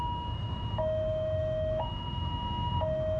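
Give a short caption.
Railway level-crossing warning alarm sounding with the barrier down, signalling an approaching train.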